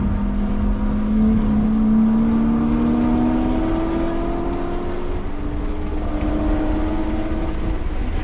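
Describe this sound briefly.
BMW M240i's turbocharged inline-six running hard at speed on track.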